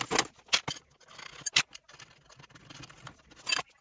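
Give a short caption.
Black 2020 aluminium extrusions and M5 steel screws being handled: irregular metallic clicks, clinks and short scrapes, with a few louder knocks as the bars are set down and the screws are fitted into their tapped ends.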